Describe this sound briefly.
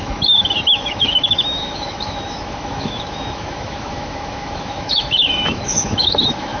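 European robin singing.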